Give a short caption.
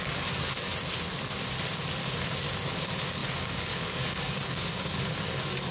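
Sliced chayote, carrots and onion sautéing in a hot wok, a steady crackling sizzle.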